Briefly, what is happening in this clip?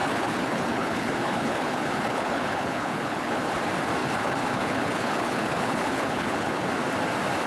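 Heavy rain falling steadily on rooftops: a dense, even hiss that holds at one level throughout.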